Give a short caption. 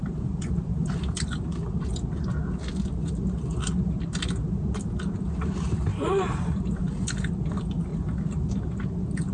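Close-up chewing and biting of pizza: many small wet mouth clicks and smacks through the whole stretch, over a steady low hum.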